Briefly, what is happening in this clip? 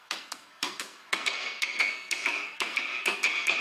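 A run of sharp metallic knocks and rattles as a steel van wheel is worked loose and lifted off its hub.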